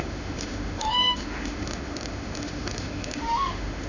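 Baby monkey giving two short, high-pitched calls that rise at the end, about two seconds apart. Two sharp clicks come just before the first call.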